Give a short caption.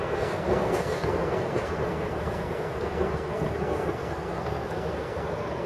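Long Island Rail Road train running at speed, heard from inside a passenger car: a steady rumble and rail noise with occasional sharper clicks from the wheels on the track.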